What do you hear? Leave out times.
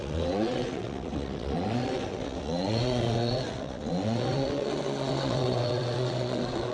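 Homemade RC go-kart's small engine revving up and down in quick rises and falls as it drives.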